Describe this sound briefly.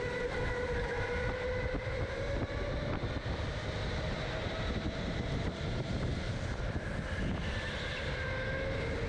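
Electric go-kart motor whining on the move, its pitch rising and falling with the kart's speed, over a steady low rumble.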